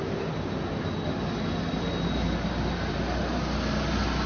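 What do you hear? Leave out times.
A low, steady rumble of distant engine noise.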